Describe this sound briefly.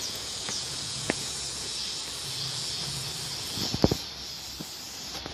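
Insects chirring steadily in the surrounding trees and undergrowth.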